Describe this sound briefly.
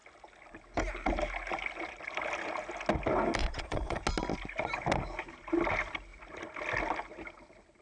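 Kayak paddle strokes in river water.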